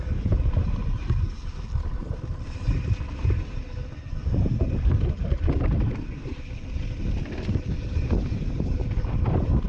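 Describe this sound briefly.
Santa Cruz Hightower full-suspension mountain bike rolling fast down dirt singletrack: tyres rumbling over the ground with frequent knocks and rattles from the bike over bumps, and wind buffeting the helmet camera's microphone.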